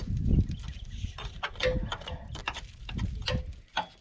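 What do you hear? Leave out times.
Cat 953C track loader moving, its steel tracks squeaking and clanking in quick, irregular strokes over the low rumble of its diesel engine.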